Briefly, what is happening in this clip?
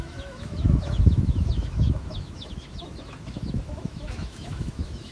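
Birds chirping over and over in quick short falling calls, over low rustling and bumps of hands working close to the microphone.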